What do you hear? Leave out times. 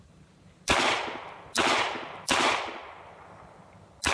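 Five shots from a Smith & Wesson M&P Shield 9mm pistol.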